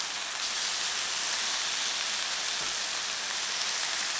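Marinated chicken thighs and bits of garlic sizzling on a hot ridged griddle pan, a steady hiss.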